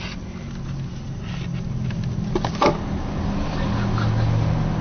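A single sharp knock against the plastic enclosure about two and a half seconds in, over a low steady hum.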